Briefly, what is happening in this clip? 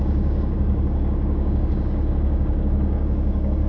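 Peterbilt 389 semi truck's diesel engine idling steadily, heard from inside the cab as a low, even rumble and hum.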